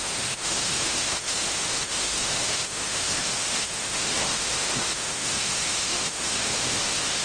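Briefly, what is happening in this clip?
Metal F-clamps being handled and set down on a wooden workbench, a string of separate clicks and knocks.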